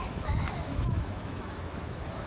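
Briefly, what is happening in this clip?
Voices of passers-by, including children.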